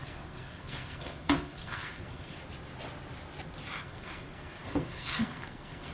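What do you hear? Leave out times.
Hands pressing and patting a soft ball of dough on an oilcloth tabletop.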